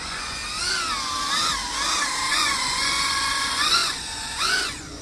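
Eachine Lizard 105S mini FPV racing quad in flight on a 4S battery: its brushless motors and propellers give a high whine that rises and falls in pitch with the throttle. Near the end come two louder upward surges of throttle, the second the loudest.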